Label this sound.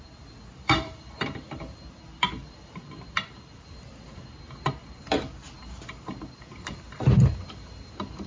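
hand tools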